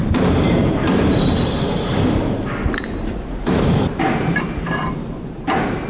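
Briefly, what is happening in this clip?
Cast steel blast-wheel blades knocking and clinking against each other and against the wheel as they are handled and slid into the wheel's blade slots. A string of sharp metal knocks, several of them ringing briefly.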